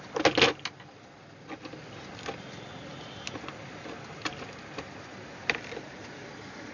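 Parts of an opened induction cooktop being handled: a short rattling scrape about half a second in, then scattered sharp clicks as the plastic housing and copper coil are moved, over a steady background hiss.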